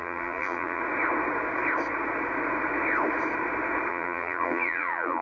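Hiss from a Yaesu FT-301 HF transceiver's speaker as its tuning dial is turned across the 20-metre band. Whistling tones slide down in pitch as signals are swept past: several faint ones, then two stronger ones close together near the end.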